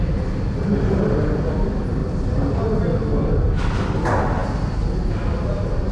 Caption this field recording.
in a quiet courtyard behind maribor's main square, workers install platforms and seating inside a large tent